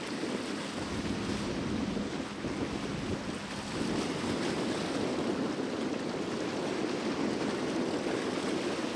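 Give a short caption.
Wind buffeting the microphone over the steady wash of sea water.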